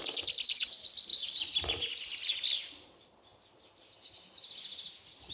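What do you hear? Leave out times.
Budgerigar chattering in several bursts of rapid chirps and quick falling whistles, with short pauses between them.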